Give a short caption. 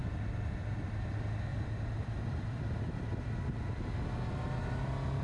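2019 Honda CB650R's inline-four engine through an Akrapovic Racing Line titanium exhaust, heard from on board while riding: it fades in, runs steadily at lower revs.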